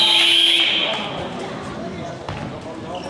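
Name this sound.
buzzer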